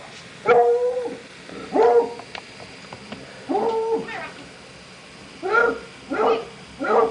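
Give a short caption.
A dog barking: three spaced barks, the third drawn out.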